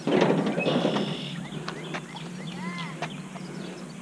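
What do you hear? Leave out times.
Handling noise from a fishing rod being held over a pier railing.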